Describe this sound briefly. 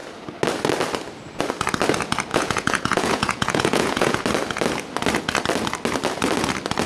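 Twinkle Superstars consumer firework cake firing its shots in quick succession: a dense, continuous stream of sharp pops and bangs as the shells launch and burst.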